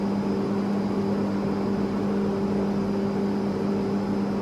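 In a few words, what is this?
hum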